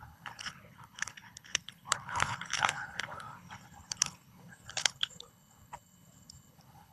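Plastic sauce sachet crinkling and clicking as it is squeezed and handled, with a denser crackle about two seconds in and a few sharp clicks after it.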